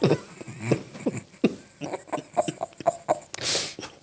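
A woman laughing quietly and breathlessly in short bursts, with a breathy hiss near the end.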